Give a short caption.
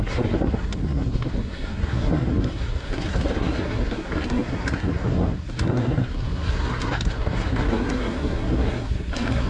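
Wind rumbling on the camera microphone while riding a mountain bike along a trail, mixed with tyre noise and frequent knocks and rattles of the bike over rough ground.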